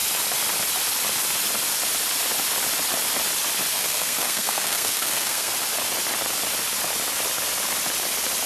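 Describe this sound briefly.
Small waterfall pouring down a mossy rock face and splashing onto gravel: a steady, even rush of falling water.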